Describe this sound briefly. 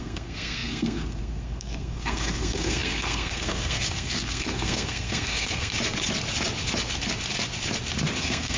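Screwdriver and gloved hands working at an ATV carburetor: a few sharp metal clinks and knocks.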